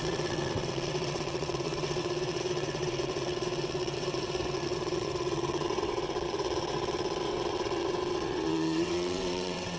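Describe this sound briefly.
Year-2000 Yamaha Blaster 200cc two-stroke quad engine with a full aftermarket exhaust, running at steady cruising revs.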